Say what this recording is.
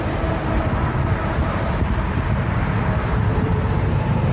Sound effects > Vehicles
Sun Dec 21 2025 (13)
Car passing by in highway
highway, car, road